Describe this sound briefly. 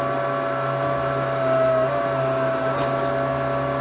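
Case 580C backhoe's engine running steadily, heard from the operator's seat as the boom and bucket are worked.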